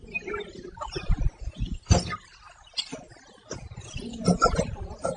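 Birds calling, with low cooing, over irregular low rumbling thumps. A sharp click about two seconds in.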